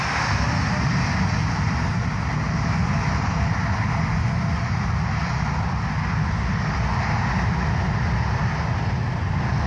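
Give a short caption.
Boeing 787 jet engines spooling up to takeoff thrust, with a whine that climbs in pitch.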